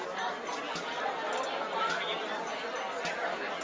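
Table tennis ball clicking off paddles and the table in a rally, irregular sharp clicks about a second apart, under indistinct voices.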